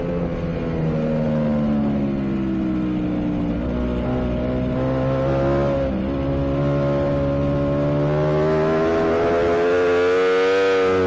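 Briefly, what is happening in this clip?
Ducati Panigale V4 R's V4 engine at racing speed, heard onboard with wind rush.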